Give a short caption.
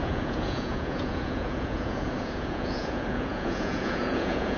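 HO-scale model trains rolling past on the layout track: a continuous rumble and clatter of small wheels over the rails, with a little squeal.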